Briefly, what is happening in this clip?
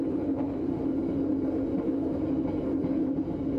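KA Jayabaya passenger train running at speed, heard from the side of the carriage: a loud, steady rush and rumble of wheels on rail and passing air.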